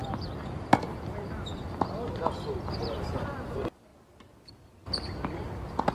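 Tennis ball struck by rackets and bouncing on a hard court in a doubles rally: one sharp hit about half a second in, the loudest sound, then a few lighter knocks. The sound drops away for about a second just past the middle.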